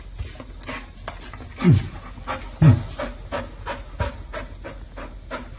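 Large white dog panting quickly and evenly, about three breaths a second. Two short, louder, low voice-like sounds falling in pitch come about one and a half and two and a half seconds in.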